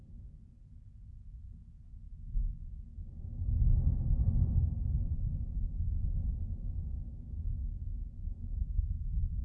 Luttons, UK - fires out ... mics in ...
fires out ... mics in ... lavalier mics in the stove and the sound of the draught up the chimney ...
Helperthorpe, Malton, UK, 12 March 2019